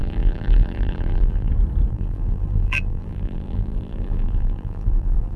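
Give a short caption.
Car engine and road rumble heard from inside the car as it drives away from an intersection and picks up speed.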